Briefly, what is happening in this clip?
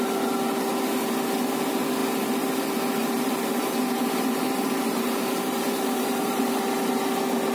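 Plastic pelletizing line running: a loud, steady machine hum made of several held tones, with no break or change in speed.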